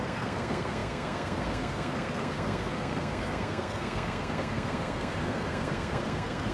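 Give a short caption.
Heavy rain falling steadily on the leaves of trees and shrubs, a dense, even hiss of rain that does not let up.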